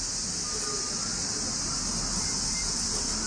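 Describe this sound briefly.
Steady chorus of insects, heard as an even high-pitched hiss, over faint low background murmur.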